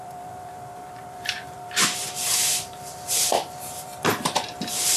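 Handling noise from an LMT AR-10-pattern rifle: a few light clicks and knocks of the upper and lower receivers, and hands rubbing and sliding on the rifle. The receivers are a tight fit with no rattle.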